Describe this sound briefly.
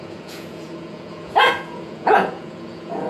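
Petit Brabançon barking: about eight short, sharp barks, some singly and some in quick pairs, spread unevenly. These are play barks, the dog inviting a cat to play.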